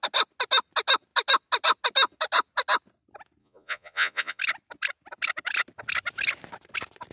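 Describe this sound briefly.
Chukar partridge calling: fast, repeated clucking notes in three long bouts that swell to a loud rapid chatter.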